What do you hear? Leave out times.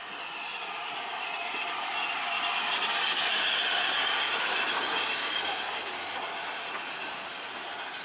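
BR Standard Class 5 4-6-0 steam locomotive No. 73096 running in past the platform with its coaches.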